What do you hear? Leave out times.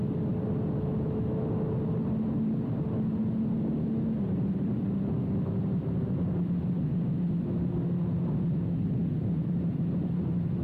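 2006 Suzuki GSX-R1000's inline-four engine through a full Yoshimura carbon/titanium exhaust, running at a steady cruising throttle with wind rush over the microphone.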